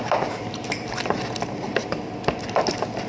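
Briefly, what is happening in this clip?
Plastic spoon tapping and scraping in a small plastic cup of blue slime mixture: a handful of irregular light clicks and knocks.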